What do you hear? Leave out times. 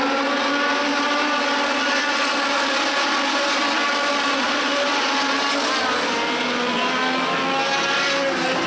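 Several Legend race cars' small high-revving motorcycle engines racing together on a short oval. Their pitches rise and fall steadily as they go through the laps.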